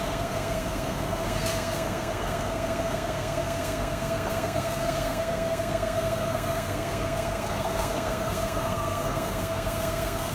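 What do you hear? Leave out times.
Steady supermarket background ambience: a constant low rumble with a steady humming tone, and a few faint, brief distant sounds.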